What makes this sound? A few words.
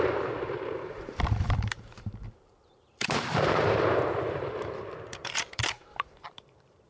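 shotgun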